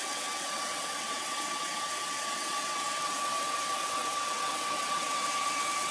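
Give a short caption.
Hair dryer running steadily, a constant rush of air with a thin high whine, drying freshly applied fabric paint so it can be worked over again.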